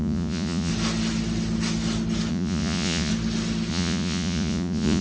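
Paper and cardboard rustling as a hand rummages through a shipping box, over a steady low hum.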